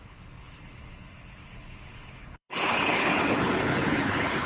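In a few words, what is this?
ship engine room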